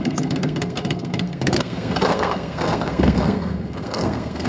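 Motorcycle engine running close by with a fast, even pulsing beat. About one and a half seconds in it changes to a louder, rougher engine sound as a motorcycle moves past.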